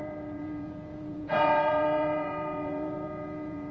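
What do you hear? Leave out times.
Merton College clock bell striking twelve.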